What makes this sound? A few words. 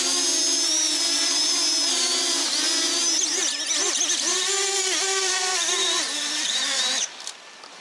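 drone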